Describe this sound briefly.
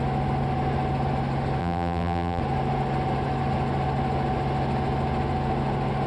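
Robinson helicopter in flight, heard inside the cabin: a steady drone of engine and main rotor, with a deep hum and a higher whine that hold one pitch.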